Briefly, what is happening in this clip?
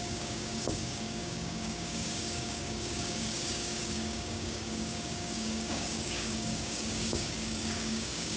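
Cloth shop rag rubbing and wiping small metal parts of a pneumatic air gun, over a steady background hum.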